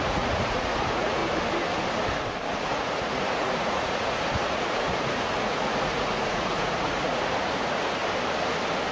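The River Otter in flood: fast, churning water rushing over and around a line of stones with a steady, unbroken rushing noise.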